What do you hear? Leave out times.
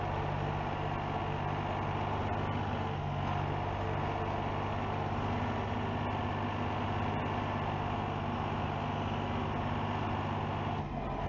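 International Harvester 533 tractor's diesel engine running steadily under way, heard from inside the cab.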